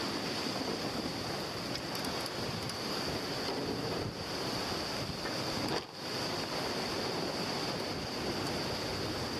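Wind buffeting the microphone over the rush of sea water past the hull of a 47.7-foot Beneteau yacht sailing fast through rough seas. It is a steady, dense noise, with a momentary lull a little after halfway.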